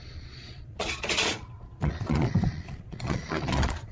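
Plastic storage-bin hamster cage lid clattering and knocking in several bursts as it is handled and lifted open.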